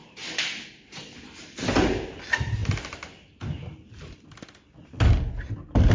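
A door being opened and banged shut, then footsteps on concrete with a couple of heavy thuds near the end.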